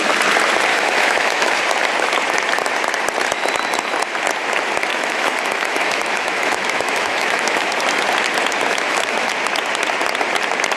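Audience applauding in a concert hall with dense, steady clapping, which starts as the orchestra's final chord ends.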